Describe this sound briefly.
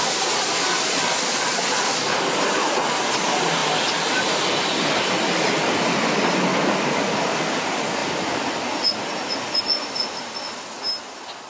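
Peppercorn A1 Pacific steam locomotive Tornado passing through a station with a steady loud hiss of steam, the sound fading as the tender and coaches roll by.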